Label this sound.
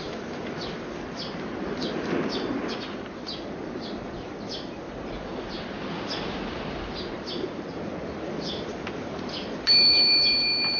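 birds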